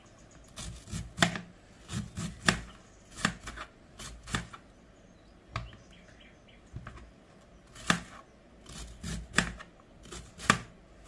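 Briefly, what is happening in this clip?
Kitchen knife shredding a head of white cabbage on a plastic cutting board.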